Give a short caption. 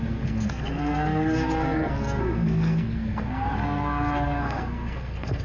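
Cattle mooing.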